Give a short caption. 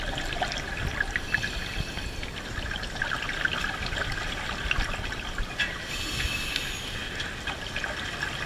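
Underwater sound through an action camera's housing: a steady crackling hiss.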